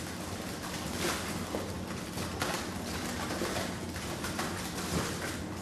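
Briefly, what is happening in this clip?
Aluminium foil crinkling and crackling as it is peeled back from a wrapped hot dog, with a stream of small irregular crackles throughout.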